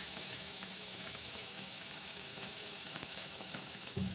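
Hot oil sizzling and crackling in a kadai as red chilli sauce is poured into it over frying scrambled egg: a steady sizzle throughout. A brief low thump comes about four seconds in.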